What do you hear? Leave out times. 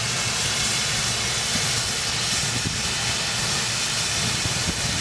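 Steam hissing loudly and steadily from CNR 2141, a 1912 Canadian Locomotive Company 2-8-0 Consolidation steam locomotive standing still.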